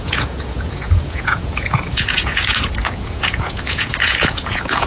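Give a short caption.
A cat crunching dry kibble from a plastic dish.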